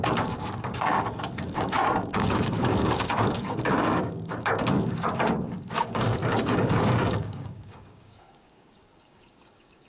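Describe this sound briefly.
Water splashing and sloshing: a few short splashes.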